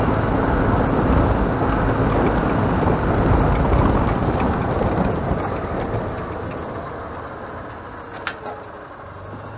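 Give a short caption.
Gas EZGO golf cart engine running under load as the cart is driven, its pitch rising and falling several times as it speeds up and eases off.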